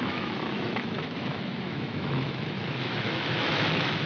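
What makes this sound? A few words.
motorcycle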